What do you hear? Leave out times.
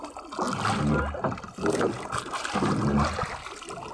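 Water lapping and trickling against a small fishing boat drifting with its engine off, with scattered knocks and rustles.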